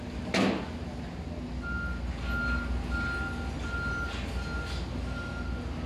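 A construction vehicle's reversing alarm beeping about six times at a steady pace, one pitch, over a steady low rumble. A single sharp knock, the loudest sound, comes about half a second in, before the beeps start.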